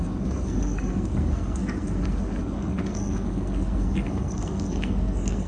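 A cat eating wet food from a metal bowl: faint, irregular small wet ticks of chewing over a steady low hum.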